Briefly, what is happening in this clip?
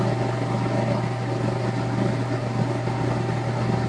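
Steady mechanical hum, like a computer fan.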